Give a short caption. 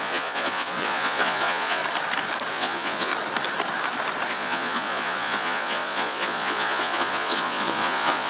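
Gauge 1 live steam model train, a Bowande QJ locomotive hauling its rolling stock, running with a steady clatter of many short clicks. A bird chirps now and then.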